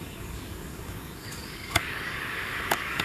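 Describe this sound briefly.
Outdoor ambience under a storm sky.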